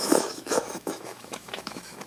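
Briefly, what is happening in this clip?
Close-miked eating sounds: a person chewing and sipping egg soup from a bowl in irregular bursts.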